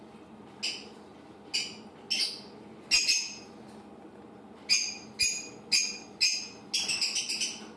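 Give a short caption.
Indian eyed turtles biting and tearing floating leafy greens at the water surface.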